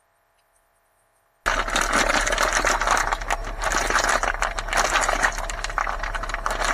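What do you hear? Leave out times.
Lidded pot of water heating on a single-burner camping stove: a steady dense hiss with fine crackling as the water comes toward the boil, with a low hum underneath.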